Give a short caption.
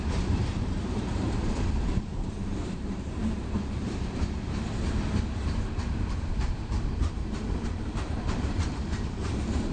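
Freight cars rolling past close by: a steady low rumble with the wheels clicking over the rail joints.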